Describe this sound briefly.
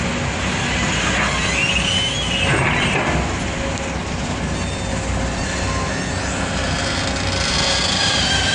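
JCB tracked excavator's diesel engine running steadily under load as it digs sand and gravel and swings to a tipper truck.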